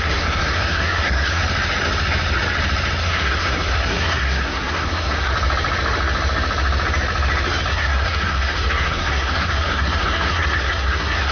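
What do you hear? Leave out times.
An engine running steadily at idle.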